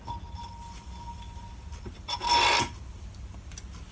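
A single short scrape, about half a second long and a little past halfway, as a small motorcycle indicator is pushed onto a drilled metal bracket in a vise. Faint ticks of the parts being handled come before it.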